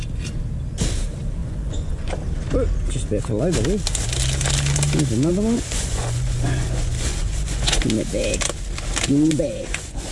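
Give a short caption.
Plastic garbage bags and loose rubbish rustling and crackling as they are moved about inside a dumpster, over a steady low rumble.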